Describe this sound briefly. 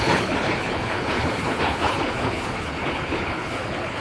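London Underground Northern line train heard from inside the carriage, running through a tunnel with a steady rumble and irregular clicks of the wheels over rail joints.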